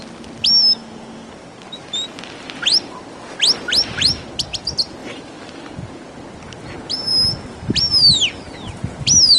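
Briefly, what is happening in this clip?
Shepherd's whistle commands directing a sheepdog.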